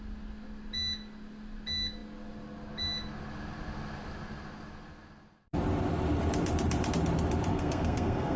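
Cooker hood touch panel beeping three times, about a second apart, over the low hum of its fan. Then a gas stove's igniter clicks rapidly for about a second as a burner is lit, over a steady rushing noise.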